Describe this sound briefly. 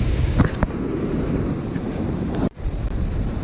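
Surf breaking on the beach with wind buffeting the microphone, a steady heavy rush.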